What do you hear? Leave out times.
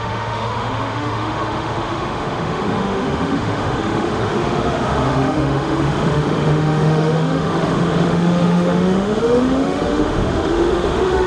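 Electric go-kart motor whining, rising in pitch as the kart pulls away and gathers speed.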